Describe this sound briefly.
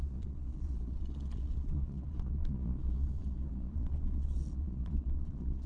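A vehicle driving slowly down a dirt lane, heard from inside the cabin: a steady low rumble of engine and tyres, with a few faint ticks.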